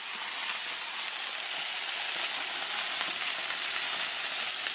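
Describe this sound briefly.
Raw chicken breasts sizzling in oil on a hot Blackstone flat-top griddle, a steady dense crackling hiss as more pieces are laid down.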